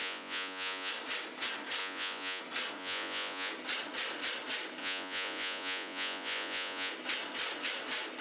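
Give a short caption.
Farmall Super A's four-cylinder C-60 engine on a cold start.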